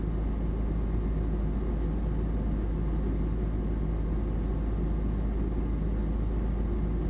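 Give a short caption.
Fire engine's motor running steadily while parked, heard from its dash camera as a constant low rumble.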